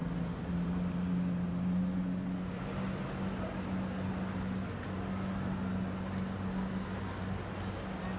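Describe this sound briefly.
Lamborghini supercar engine idling with a steady drone amid city traffic.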